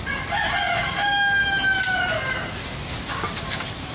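A rooster crowing once: a broken start, then one long held note that sags in pitch near its end. A single sharp tap lands partway through the crow.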